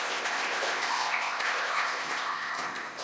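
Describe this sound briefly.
Small crowd applauding and clapping, with a few voices calling out over it.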